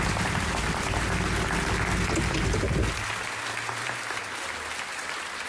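Theatre audience applauding, the clapping loudest for the first three seconds and then thinning out.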